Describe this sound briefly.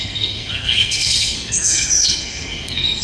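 Several birds singing and chirping together in a dense chorus of short, overlapping high calls and trills that swell and fade in waves.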